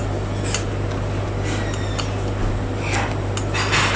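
A few faint clicks of metal chopsticks over a steady low hum.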